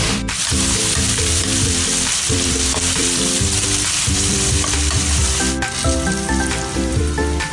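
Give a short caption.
Carrots and green beans sizzling in oil and butter in a frying pan, with scattered ticks as tongs turn and scrape the vegetables.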